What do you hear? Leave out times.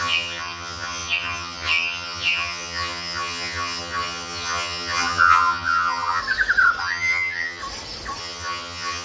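Recorded nature ambience: birds chirping and calling over a steady high drone of insects.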